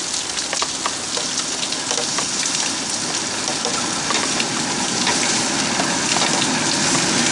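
Irregular patter of raindrops in wet weather, over a low rumble that grows steadily louder as a steam train approaches.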